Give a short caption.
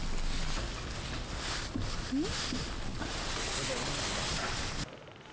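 Wind buffeting the microphone.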